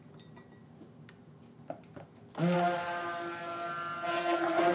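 Handheld stick blender switched on about two and a half seconds in and running steadily in the soap batter, a motor whine with several tones, mixing the oils and freshly added lye water. Before it starts there are only a few light clicks.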